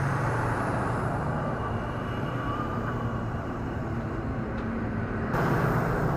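Caterpillar wheel tractor-scrapers driving past close by, their big diesel engines working hard with dirt and tyre noise underneath. The sound changes suddenly just after the start and again near the end, where clips are cut together.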